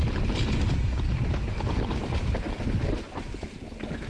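Mountain bike rolling over a rocky, rooty trail: scattered knocks and rattles from the bike over a steady rumble of wind buffeting the camera's microphone, a little quieter in the last second or so.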